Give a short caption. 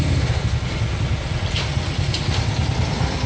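Rice combine harvester's engine running steadily, a low rumble with a few faint clicks.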